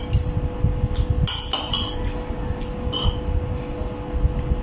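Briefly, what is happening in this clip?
Metal spoon and fork clinking against a ceramic bowl of rice while eating: several short, light clinks spread through.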